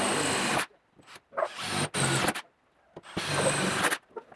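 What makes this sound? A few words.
drill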